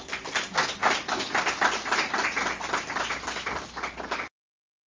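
Audience applause, many people clapping at once, which cuts off abruptly near the end.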